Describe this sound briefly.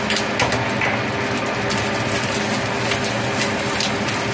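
A spatula scraping and knocking against a frying pan as rice is stir-fried, in scattered clicks and scrapes over a steady hiss and low hum.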